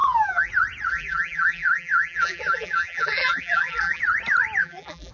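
Car alarm siren cycling through its tones. A falling whoop repeats about twice a second, then a fast up-and-down warble at about five cycles a second, which cuts off shortly before the end.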